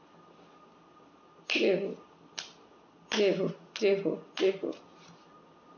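A woman's voice making five short, abrupt sounds, spread over about three seconds starting about two seconds in.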